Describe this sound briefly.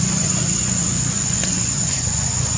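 Steady high-pitched drone of insects, over a low background rumble.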